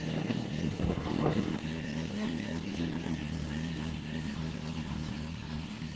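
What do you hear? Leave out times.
Small microcar's engine idling steadily through its rear exhaust.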